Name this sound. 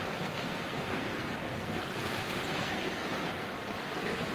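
sea waves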